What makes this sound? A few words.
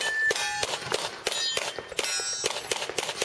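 gunshots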